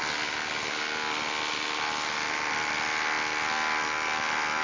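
Milwaukee Fuel impact driver hammering without a break as it drives a 10-inch by half-inch lag screw into end-grain wood on speed 3; a steady, extremely loud rattling whine.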